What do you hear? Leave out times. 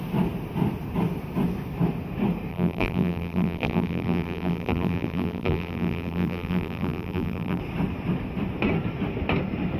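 LMS Ivatt Class 2MT 2-6-0 steam locomotive 46512 starting a train.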